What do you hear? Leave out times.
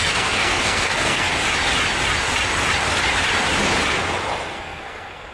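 OUIGO double-deck TGV high-speed train passing at speed.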